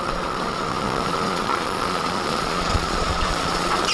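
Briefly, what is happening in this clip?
Hyundai Trago 25-ton dump truck's diesel engine running steadily while its hydraulic hoist raises the tipper bed to dump soil, with a steady high whine over the engine and a few sharp clicks.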